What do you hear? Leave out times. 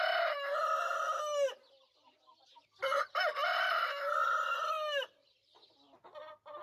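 Rooster crowing over and over.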